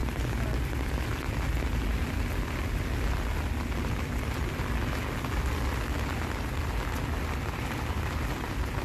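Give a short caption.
Steady rain falling and pattering on surfaces, with many single drop hits, over a low rumble.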